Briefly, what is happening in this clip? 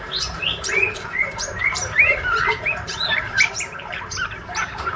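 Young male white-rumped shama in spotted juvenile plumage giving its rambling practice subsong (ngriwik): a continuous run of rapid chirps, clicks and down-slurred whistles.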